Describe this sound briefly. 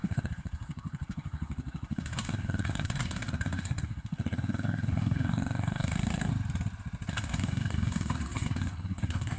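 Russian Mechanics RM 650-2 quad bike engine revving in repeated surges as it pushes through deep mud.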